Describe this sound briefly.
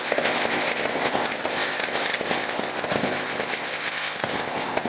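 Aerial fireworks display: a continuous barrage of shell bursts and crackling reports, one bang hard on the next with no pause.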